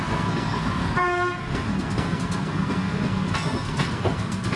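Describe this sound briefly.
Passenger train rolling through station tracks, its wheels clacking over rail joints and switches in an uneven rhythm over a steady running rumble.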